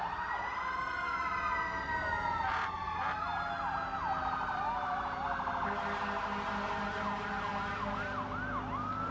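Several emergency-vehicle sirens sounding at once: slow wails rising and falling, joined in the second half by a quicker yelp, over the steady low running of slow-moving vehicle engines. A brief burst cuts through about two and a half seconds in.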